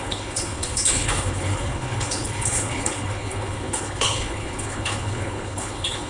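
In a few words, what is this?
spoon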